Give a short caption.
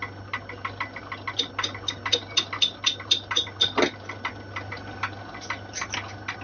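Metal lathe running with a steady motor hum while the tool faces a rough cylinder casting turning in a four-jaw chuck.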